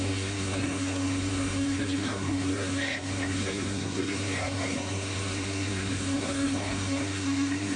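COSMEC FOX 22 S CNC machining centre running with a steady, even hum.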